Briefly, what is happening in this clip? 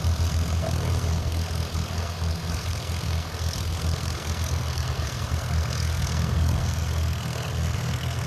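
Antique farm tractor engine running steadily under load, most likely pulling the weight sled.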